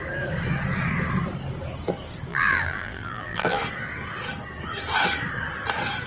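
A crow cawing, the loudest call about two and a half seconds in, with fainter calls before it. Under it come a few light clicks of a metal ladle stirring in a cooking pot.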